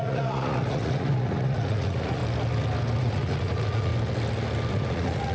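Demolition derby cars' engines running with open exhaust pipes through the hood, a steady low rumble as the cars roll slowly around the arena.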